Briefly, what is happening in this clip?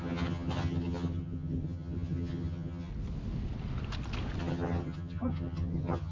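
Wind buffeting the microphone in a steady rumble, with a dog's irregular splashing steps through shallow river water.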